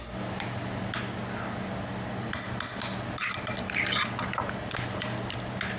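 A utensil clicking sharply against a bowl as butter, cilantro and garlic are mashed together for garlic butter. The strikes come irregularly, about two or three a second, with a short pause near the middle.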